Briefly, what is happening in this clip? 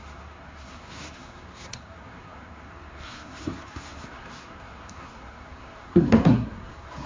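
Cardboard shoebox being handled by gloved hands, with a few soft knocks.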